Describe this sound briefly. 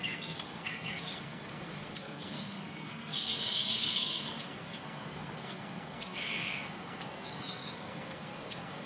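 Birdsong.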